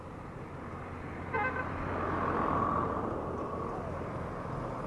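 Road traffic noise with a large vehicle passing close by, swelling about two and a half seconds in and slowly fading. A short vehicle horn toot sounds about one and a half seconds in, over a steady low engine hum.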